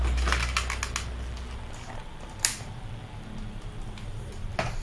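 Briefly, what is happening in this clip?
Scattered sharp plastic clicks and knocks from handling a toy RC car and its steering-wheel transmitter.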